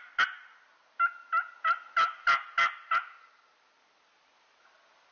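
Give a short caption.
Turkey call worked by a hunter, giving hen yelps to call gobblers in: three separate yelps.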